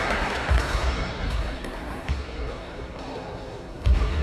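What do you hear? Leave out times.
Table tennis doubles rally.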